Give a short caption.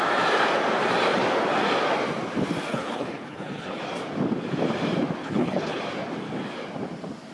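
Container freight train hauled by an electric locomotive passing close at speed.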